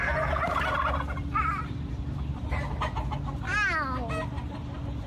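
Chickens clucking and squawking, with one louder, arching call a little past three seconds in.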